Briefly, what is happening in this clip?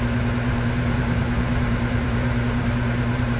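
A steady low mechanical hum.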